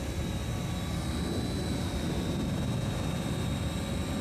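Small toy quadcopter drone hovering, its motors and propellers giving a steady high whine.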